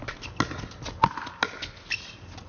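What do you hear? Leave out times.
Pickleball paddles hitting the plastic ball in a rally, with the ball bouncing on the court.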